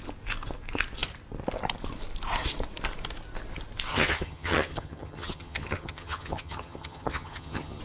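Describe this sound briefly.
Close-miked biting and chewing of a flaky-pastry egg tart: the pastry crackles and crunches in dense little clicks.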